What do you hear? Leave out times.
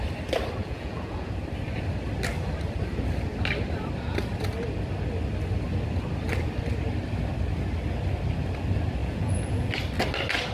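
Inline skate wheels rolling over stone paving tiles in a steady low rumble, with sharp clicks here and there as the skates tap and set down on the pavement.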